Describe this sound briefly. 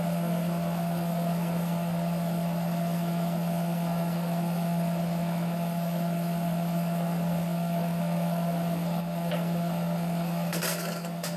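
A steady low motor hum runs throughout.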